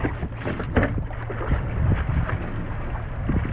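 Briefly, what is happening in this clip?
Wind buffeting the microphone over a steady low rumble, with irregular splashes of choppy water against the side of a small fishing boat.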